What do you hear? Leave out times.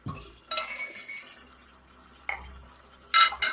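Metal fork and spoon clinking and scraping against a ceramic plate.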